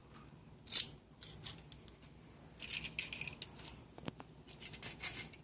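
Small die-cast Hot Wheels toy cars being picked up and set down on a concrete ledge: scattered light clicks and clatter, with a couple of short scraping bursts as cars are slid into the row.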